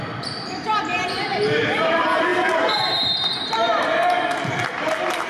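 Basketball dribbled on a gym floor amid shouting voices in a large hall, with a short steady referee's whistle about two and a half seconds in that stops play.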